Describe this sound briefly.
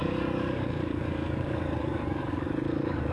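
Honda CRF230 single-cylinder four-stroke trail-bike engine heard from on the bike, its revs rising and falling as it rides the dirt track.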